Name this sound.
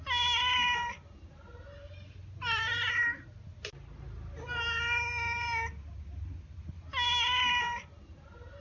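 cat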